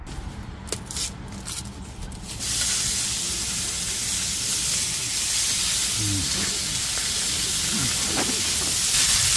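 Slices of pork belly sizzling on a hot round grill pan over a camp stove: a steady frying hiss that starts about two and a half seconds in, after a few sharp clicks, and gets louder near the end as more meat goes on.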